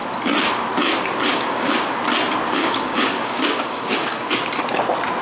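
Close-miked chewing of a crunchy sweet gherkin pickle spread with peanut butter: a steady rhythm of wet crunches, about two a second, growing fainter toward the end.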